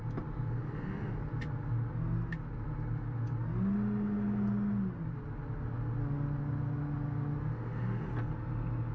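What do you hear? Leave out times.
JCB Fastrac 4220 tractor's six-cylinder diesel engine running steadily under load as it pushes a front snow plow.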